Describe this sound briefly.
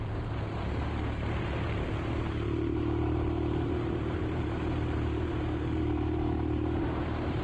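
Single-cylinder motorcycle engine running steadily under way at speed.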